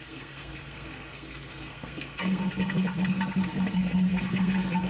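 Fuel gushing and splattering out through the old fuel line when the tank's shutoff valve is opened, running for about three seconds from a little over one and a half seconds in, then stopping and starting again at the end. The flow shows that the on/off valve works.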